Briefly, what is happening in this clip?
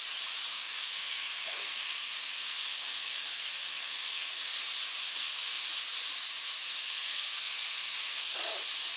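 Thinly sliced pork scraps sizzling in a dry, unoiled non-stick frying pan.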